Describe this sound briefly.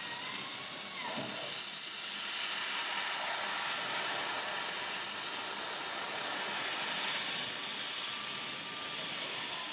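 CO2 laser cutting machine cutting sheet steel.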